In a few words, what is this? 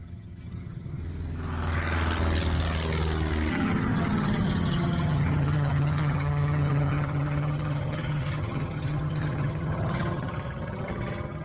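light aircraft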